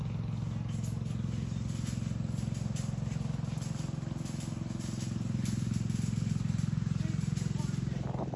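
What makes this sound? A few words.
engine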